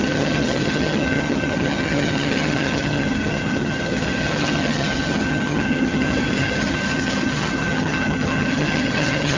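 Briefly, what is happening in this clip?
Freight train cars (boxcars and tank cars) rolling past at a grade crossing: a steady rumble and clatter of steel wheels on the rails. A thin, steady high tone runs through it.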